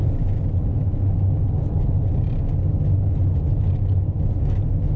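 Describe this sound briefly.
Steady low rumble of engine and tyres, heard from inside the cab of a Fiat van driving at speed through a road tunnel.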